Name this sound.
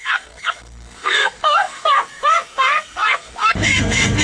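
duck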